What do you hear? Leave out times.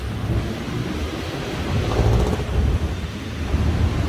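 Traffic on a rain-wet city avenue.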